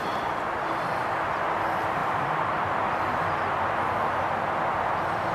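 Steady background hiss, strongest in the middle range, with a light tap just at the start.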